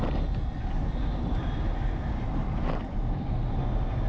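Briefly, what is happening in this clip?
Steady low wind rumble on the microphone of a camera carried on a moving bicycle. The bike and its mount rattle in scattered sharp clicks over the path.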